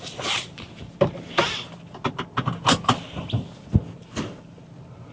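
Car seatbelt being pulled across and fastened: rustling of the webbing and a run of short clicks and knocks from about a second in, with a sharper knock shortly before the end.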